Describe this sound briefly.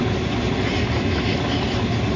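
A steady low mechanical rumble.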